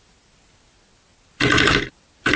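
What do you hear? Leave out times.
Computer keyboard being typed on in short bursts of keystrokes and shortcuts, separated by pauses of silence.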